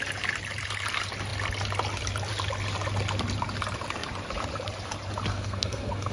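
Small woodland stream trickling and splashing over rocks, a steady faint patter of water.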